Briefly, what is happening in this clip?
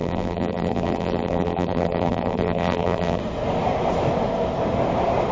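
Inside an SMRT C151 metro car as it gathers speed: the traction motors give a rising whine in several tones over the steady rumble of wheels on rail.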